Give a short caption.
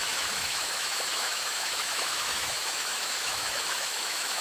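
Trout stream water running steadily, a soft even rush of flowing water. Two faint, steady high-pitched tones sit above it.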